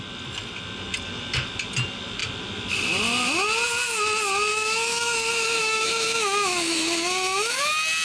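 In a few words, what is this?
welder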